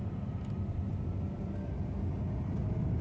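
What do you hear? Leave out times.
Jet airliner engines heard from inside the cabin.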